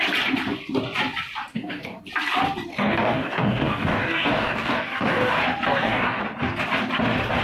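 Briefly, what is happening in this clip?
Water splashing and pouring as metal pots are scrubbed and rinsed by hand over a large metal basin, in uneven bursts with short pauses and occasional knocks of metal on metal.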